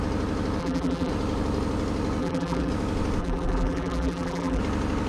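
Boat motor running steadily at low speed: an even, low, pulsing hum as the boat eases along, briefly a little louder about three seconds in.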